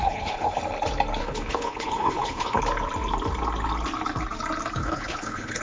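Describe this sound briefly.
Filtered water poured in a steady stream from a plastic filter pitcher into a tall drinking glass.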